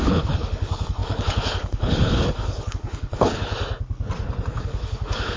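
A Can-Am Outlander 700 ATV engine left idling, a steady pulsing rumble, under footsteps crunching and branches brushing as someone pushes through dry bush on foot.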